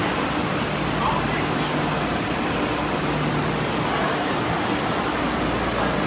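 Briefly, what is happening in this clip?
Tokyo Metro 02 series subway train standing at an underground platform with its doors open, its equipment humming steadily.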